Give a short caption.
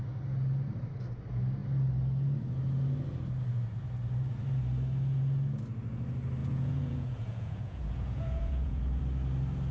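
Semi-truck diesel engine running while driving, heard from inside the cab, with a steady low hum. The engine note climbs and falls a few times as the truck pulls away and changes gears.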